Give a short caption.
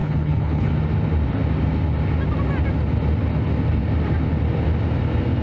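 Steady drone of a car on the move: engine and road noise with a strong low hum.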